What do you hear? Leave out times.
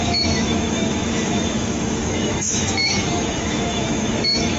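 Fuji Electric touch HMI panel's buzzer giving three short high beeps as its screen buttons are touched.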